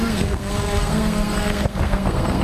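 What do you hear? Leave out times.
DJI Phantom quadcopter's electric motors and propellers humming steadily in flight, heard from on board, with heavy wind buffeting on the microphone.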